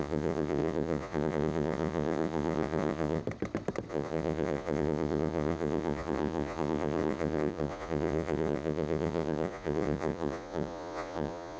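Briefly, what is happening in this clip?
Nerf Rival Prometheus electric flywheel blaster firing its full 200-round load on full auto.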